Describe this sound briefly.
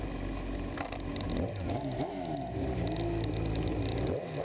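Suzuki GSX-R1000's inline-four engine running at low revs as the bike rolls slowly.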